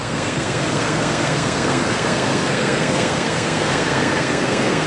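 Steady outdoor background hiss, with one short high squeak just after the start.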